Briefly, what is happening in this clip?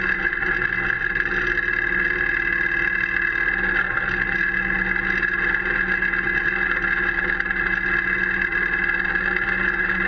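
Engine of the machine drawing a GKB turf brush over an artificial pitch, running steadily with no change in pace. The footage is sped up eightfold, which turns it into a high, even drone.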